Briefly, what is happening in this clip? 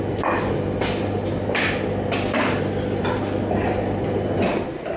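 Bally Wulff slot machine humming steadily from its powered-up electrics, with several sharp clicks and clinks as it is handled.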